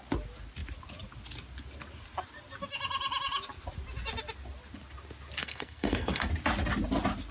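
A baby pygmy goat bleats once, a high, quavering call of about half a second, a little after three seconds in. Near the end comes a stretch of rustling and scuffling.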